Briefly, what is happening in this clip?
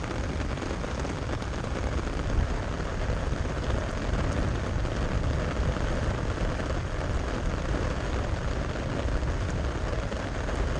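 Thunderstorm wind and rain.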